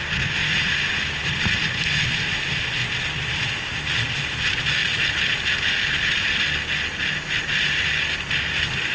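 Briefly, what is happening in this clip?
Boat engine running at cruising speed, a steady low drone, with wind buffeting the microphone and the hiss of water rushing along the hull and wake.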